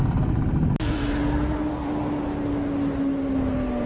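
Royal Enfield Classic 350 riding at speed, its engine rumble mixed with wind noise, cut off suddenly about a second in. Then a different engine note takes over, holding one pitch that slowly falls.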